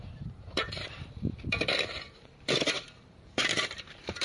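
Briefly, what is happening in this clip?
A series of sharp knocks and clatters.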